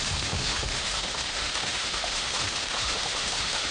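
Several sealed cups of boba milk tea being shaken hard at once, the drink and tapioca pearls sloshing inside in a steady, continuous rustle.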